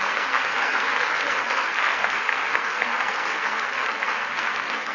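Audience applauding: steady, dense clapping from a large crowd that keeps up without a break.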